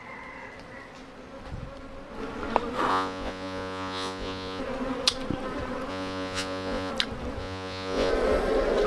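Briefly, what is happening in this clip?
A swarm of wild honeybees buzzing steadily around their nest, which is being cut out of a tree trunk.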